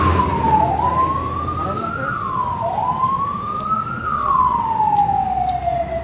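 Fire truck siren wailing: the tone jumps up, climbs slowly, then glides back down, over and over, every two seconds or so, with one longer, slower fall in the middle. A low engine rumble fades out early on.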